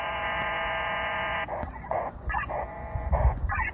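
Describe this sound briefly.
A buzzing tone in several bursts.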